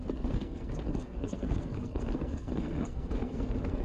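Commencal Meta TR full-suspension mountain bike running fast down a dirt trail: a steady rush of tyre noise with many small knocks and rattles as the wheels go over rough ground, and wind rumbling on the microphone.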